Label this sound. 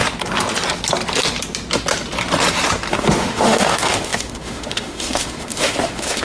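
plastic packaging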